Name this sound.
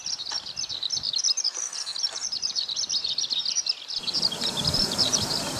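birds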